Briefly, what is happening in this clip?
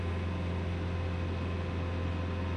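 A compact loader's engine runs steadily at a constant hum.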